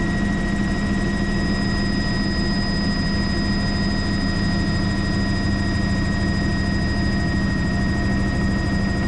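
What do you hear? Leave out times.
Helicopter in flight, its rotor and engine running steadily and loudly, with steady high-pitched whines over the low drone.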